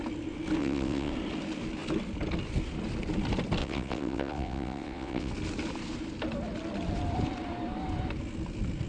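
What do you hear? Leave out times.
Santa Cruz Heckler electric mountain bike's motor whining as the bike is ridden on a trail. It gives a steady hum, with a higher wavering whine that comes and goes, over rumbling wind on the microphone and scattered rattles and clicks from the trail.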